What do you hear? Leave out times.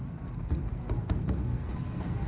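Silicone spatula stirring a thin flour-and-water batter in a stainless steel bowl: soft scrapes and sloshes with faint clicks, over a low steady hum.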